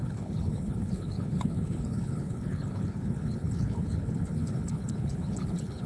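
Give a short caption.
Outdoor ambience.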